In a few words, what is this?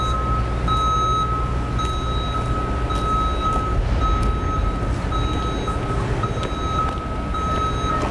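reversing alarm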